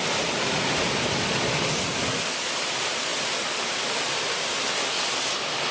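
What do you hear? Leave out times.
Waterfall: a loud, steady rush of water falling over rock into a plunge pool.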